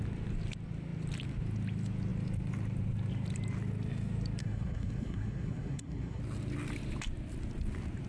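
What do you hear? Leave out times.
Hands handling freshly caught fish in shallow water: soft wet squishes and small splashes, with a few sharp clicks, over a steady low rumble.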